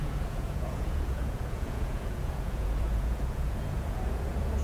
Ascolto il tuo cuore, città. I listen to your heart, city. Several chapters **SCROLL DOWN FOR ALL RECORDINGS** - Saturday afternoon without passages of plane in the time of COVID19 Soundscape
"Saturday afternoon without passages of plane in the time of COVID19" Soundscape
Chapter LXXI of Ascolto il tuo cuore, città. I listen to your heart, city.
Saturday May 9th 2020. Fixed position on an internal (East) terrace at San Salvario district Turin, sixty days after (but sixth day of Phase 2) emergency disposition due to the epidemic of COVID19.
Start at 2:59 p.m. end at 4:00 p.m. duration of recording 01:01:00
Provincia di Torino, Piemonte, Italia, May 2020